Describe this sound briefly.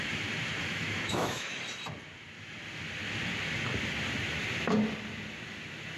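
Cursal TVM Ø600 semiautomatic crosscut saw working: a steady hiss runs under two short loud bursts and a few sharp knocks.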